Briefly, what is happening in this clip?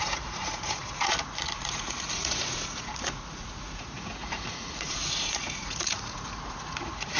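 Masking tape being peeled off a model building's wall: quiet rustling with a few short, sharp crinkles of the tape.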